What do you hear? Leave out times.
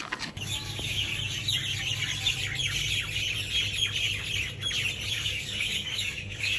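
Birds chirping and squawking in a dense, busy chorus.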